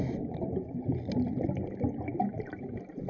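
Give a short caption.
Underwater sound picked up through a GoPro's housing: a muffled low rumble of moving river water, with many faint scattered clicks and crackles.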